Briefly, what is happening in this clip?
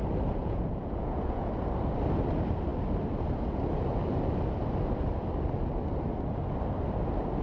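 Airflow rushing over an action-camera microphone in paraglider flight: loud, steady, low wind noise.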